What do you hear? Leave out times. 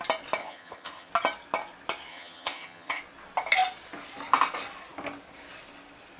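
Steel ladle clinking and scraping against a stainless steel pan and bowl as masala paste is stirred into frying onions and tomatoes.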